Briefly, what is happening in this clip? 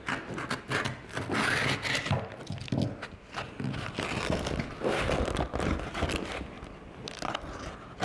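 A cardboard mailer being torn and pulled open by hand: irregular crinkling, tearing and rustling of the cardboard, with scattered sharp clicks.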